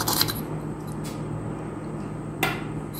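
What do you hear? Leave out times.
A few sharp little clicks and taps of a headlight bulb and plastic reflector housing being handled.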